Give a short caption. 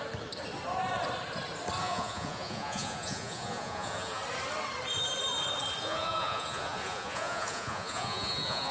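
A basketball bouncing on a hardwood gym court during play, under steady chatter from players and spectators, with a few brief high squeaks.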